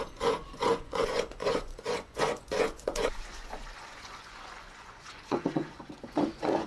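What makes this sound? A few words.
coconut grating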